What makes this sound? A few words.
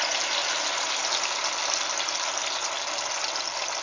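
frying food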